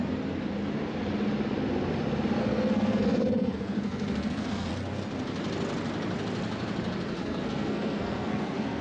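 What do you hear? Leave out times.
City street traffic heard while walking: cars and a motor scooter passing a crossing.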